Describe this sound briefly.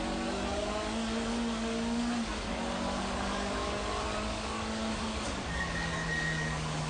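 Lancia Delta HF Integrale's turbocharged four-cylinder engine heard from inside the cockpit under hard acceleration.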